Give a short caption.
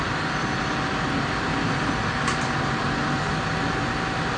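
Hanstar 493-MP smoke absorber's fan running steadily, drawing air through its activated carbon filter, with a faint steady hum in the rush of air.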